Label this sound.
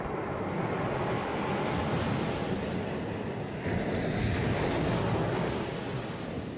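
ocean waves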